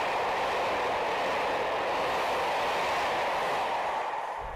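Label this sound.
diesel locomotive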